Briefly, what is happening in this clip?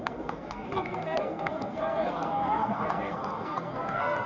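Young baseball players' voices shouting and calling across the field, several at once and overlapping, with scattered sharp clicks.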